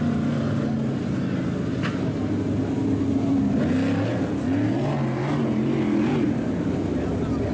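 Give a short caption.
Dirt late model race car engines running at low speed, their pitch rising and falling as the cars rev up and roll under caution.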